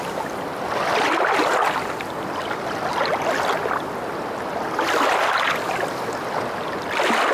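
Waves washing in, a swell of noise rising and falling every couple of seconds.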